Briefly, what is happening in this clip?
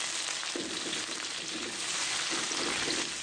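Sliced garlic, shallots, chillies, galangal and ginger sizzling and crackling in hot oil in an aluminium wok, stirred with a spatula that knocks against the pan now and then.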